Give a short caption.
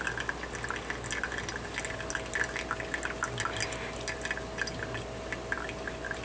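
Brewed coffee dripping from a flannel filter into a glass server as the coffee bed drains between pours.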